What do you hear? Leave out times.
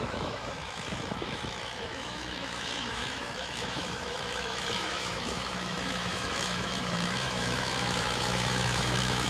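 New Holland 3630 tractor's diesel engine working hard under heavy load as it drags a weighted harrow through soil.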